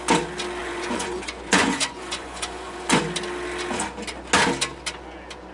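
Blue Diamond hydraulic post driver on a Case TV450 skid steer hammering a wooden post into the ground: four heavy strikes about a second and a half apart, each with a short ring. Underneath, the skid steer's diesel engine and hydraulics run steadily, heard from inside the cab.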